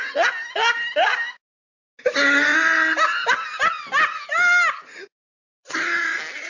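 Laughter in quick repeated bursts, broken twice by a brief total dropout.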